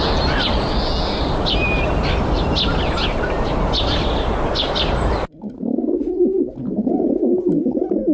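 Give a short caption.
A string of separate bird-call recordings cut together: chirping over a steady hiss.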